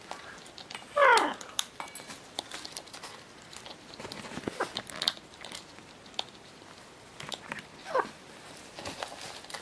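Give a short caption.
Scarlet macaw feeding from a stainless steel bowl: scattered clicks and crunches of its beak against the metal and the food.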